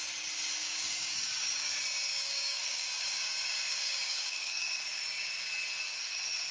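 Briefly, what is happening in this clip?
Angle grinder with a thin cut-off disc, about a millimetre thick, cutting a slot into a metal rod clamped in a vise. It comes up to speed at once and runs loud and steady under load.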